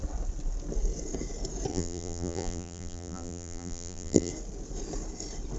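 A pot of kadhi boiling over a wood fire: a faint, busy patter of bubbling and crackling, with one sharp click about four seconds in.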